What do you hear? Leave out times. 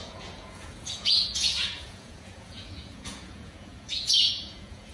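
Sparrows chirping: short, sharp chirps come irregularly.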